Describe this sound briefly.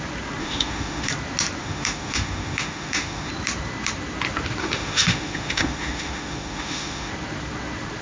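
Sharp clicks of the push-buttons on a chrome four-button remote control duplicator being pressed while it is programmed.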